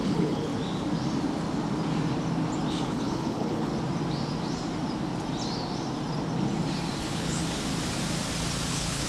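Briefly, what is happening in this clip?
Outdoor ambience of steady low background noise with small birds chirping.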